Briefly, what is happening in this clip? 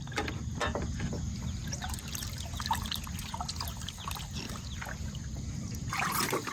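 Steady trickling and lapping of river water.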